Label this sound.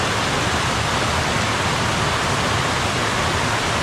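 river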